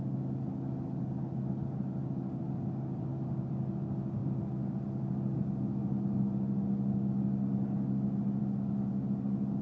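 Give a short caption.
Eschlböck Biber 84 truck-mounted wood chipper running at a steady speed with no wood being fed.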